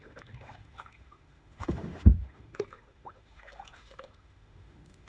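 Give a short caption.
Kayak paddle strokes in slow creek water.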